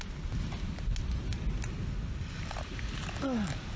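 A few sharp, scattered clicks over a low rumble, with a short falling hum from a person's voice near the end.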